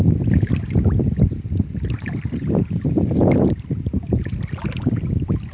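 Wind buffeting the microphone in an uneven low rumble, with crackling rustles of dry grass and leaves throughout.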